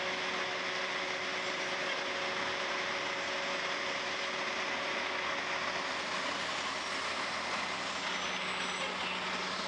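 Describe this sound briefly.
Trailer-mounted leaf vacuum running steadily, its engine and fan giving a constant rush of air with a held hum underneath as it sucks in raked leaves through its intake hose.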